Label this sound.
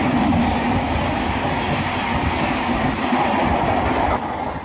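train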